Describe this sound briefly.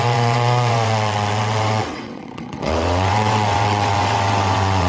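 Holzfforma G660 two-stroke chainsaw with a 36-inch bar and ripping chain, ripping a red oak log lengthwise in a chainsaw mill.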